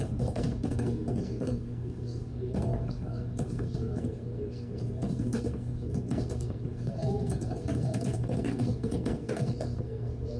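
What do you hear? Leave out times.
Typing on a laptop keyboard: quick, irregular runs of soft key clicks broken by short pauses.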